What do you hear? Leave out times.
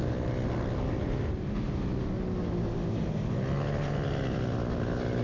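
Honda Grom's 125 cc single-cylinder four-stroke engine at racing revs, its note rising and dropping again and again as the rider accelerates through the gears and backs off for corners.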